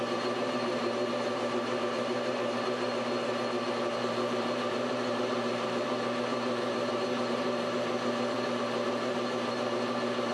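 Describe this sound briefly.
Metal lathe running at a steady speed.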